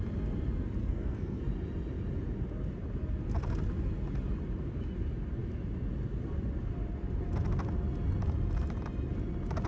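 Car driving along a city road: steady low road and tyre rumble, with a few brief clicks about a third of the way in and near the end.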